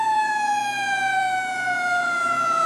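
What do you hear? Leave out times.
A 1996 Pierce Lance fire engine passes and pulls away on a run, with engine and road noise.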